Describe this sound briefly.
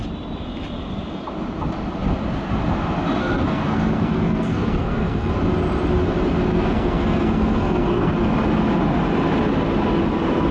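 Express train of ICF passenger coaches passing at speed on the nearest track.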